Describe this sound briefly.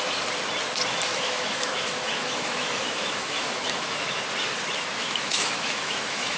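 Light rain falling on a lake and the leaves along its shore: a steady soft hiss with scattered single drops, and a faint steady hum underneath.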